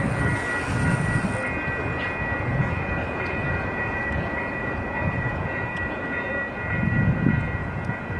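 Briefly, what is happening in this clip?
Railroad grade-crossing warning bells ringing steadily as an Amtrak passenger train approaches, with low rumbling swelling and fading beneath.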